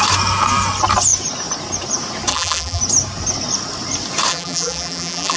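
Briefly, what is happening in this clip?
Asian elephant feeding in scrub: irregular sharp snaps and cracks of twigs and branches breaking as it pulls at the bushes, over a steady high hum and bird calls from the bush.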